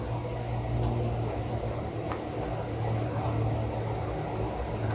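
Steady motor hum and rumble of a running brass 0m-scale model locomotive, a Ge 4/4 III, on the layout, with a few faint clicks from the track.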